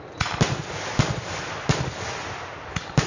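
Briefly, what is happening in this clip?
Fireworks firing in volleys.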